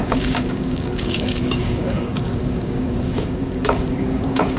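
Chef's knife cutting an onion on a wooden cutting board: a few quick knocks of the blade on the board near the start and two more near the end, over a steady low hum.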